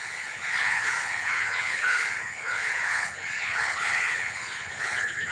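A dense chorus of many birds calling at once, with short overlapping calls that keep up without a break.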